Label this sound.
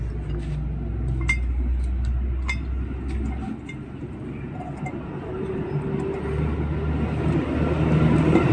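engine parts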